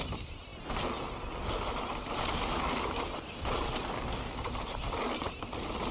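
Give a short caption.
Mountain bike riding fast down a dirt trail: wind rushing over the camera microphone and knobby tyres rolling on dirt, with the bike rattling. The steady rushing noise dips briefly several times.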